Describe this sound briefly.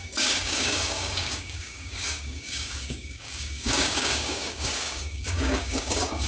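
A shovel and hand scoops scraping and scooping through a pile of grey powder on a dirt floor, in a string of separate strokes with a low hum underneath.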